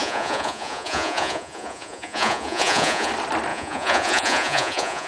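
Rod-operated table hockey game in play: the control rods sliding and twisting, the plastic players and puck clacking against each other and the board in a fast, uneven stream of clicks and rattles, with louder flurries of action every second or so.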